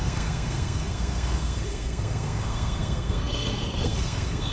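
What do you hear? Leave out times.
Outdoor street noise in a lane.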